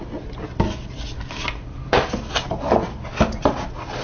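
Cardboard board-game map sheets and their box being handled: a string of sharp knocks and rubbing slides as the sheets are shifted and set down, the loudest knock about two seconds in.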